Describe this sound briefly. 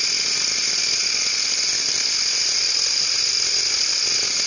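Motorized Lego Technic material handler running: its small electric motors and motor-driven pneumatic compressor give a steady high whine over a buzzing rattle.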